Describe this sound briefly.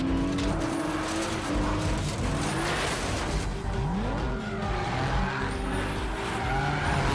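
Racing cars in a film sound mix: engines revving up and down in pitch and tyres squealing as the cars are pushed hard through corners.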